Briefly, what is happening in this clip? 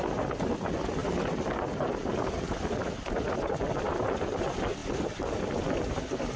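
Strong wind buffeting the microphone over the rushing and splashing of choppy water against the hull of a Hartley TS 18 sailboat under sail, in surges that rise and fall.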